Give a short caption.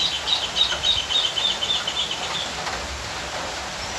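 Steady rain falling on a dirt yard and vegetation.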